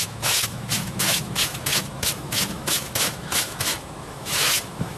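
Broom bristles swishing sawdust off a freshly sawn sweet gum cant: quick strokes, about three a second, then two longer, slower sweeps near the end.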